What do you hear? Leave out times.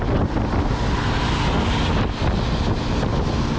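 Steady wind rush buffeting the microphone of a small motorcycle riding at highway speed in the rain, mixed with the hiss of tyres on a wet road.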